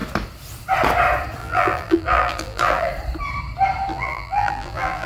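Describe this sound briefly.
Light clicks and knocks of the chainsaw's plastic sprocket cover being handled and set onto the bar, with repeated short, high whining calls from an animal in the background.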